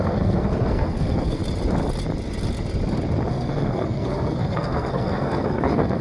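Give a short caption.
Steady low wind rumble on the microphone with road noise from a moving vehicle, running evenly without breaks.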